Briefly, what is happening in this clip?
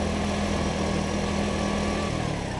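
Rental go-kart engine heard from the driver's seat while lapping. The revs rise and fall repeatedly as it accelerates and slows.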